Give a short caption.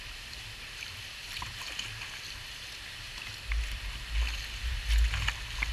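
Kayak paddle strokes dipping and splashing in fast-flowing river water, over a gusty low rumble.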